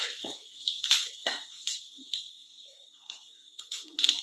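Cumin seeds and bay leaves sizzling and crackling in hot oil in a kadhai, stirred with a ladle. The sharp pops come every half second or so at first, then grow sparser.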